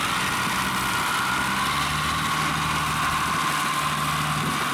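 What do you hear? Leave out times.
Open inboard engine of a small river ferry, driving a long-tail propeller shaft, running steadily with a whine.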